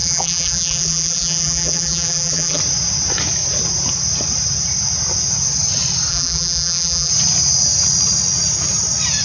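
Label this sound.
insects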